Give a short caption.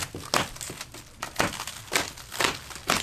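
Clear plastic stretch wrap crinkling and crackling as it is pulled and peeled off a large cardboard shipping box, in irregular quick crackles.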